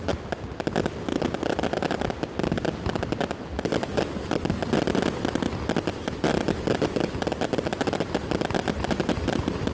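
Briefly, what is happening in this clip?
Fireworks display going off without a break: a dense stream of bangs from bursting aerial shells mixed with crackling.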